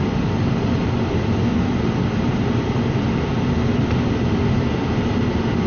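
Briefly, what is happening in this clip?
A steady, low-pitched mechanical drone of a running machine, unchanging in level, with no separate knocks or clicks standing out.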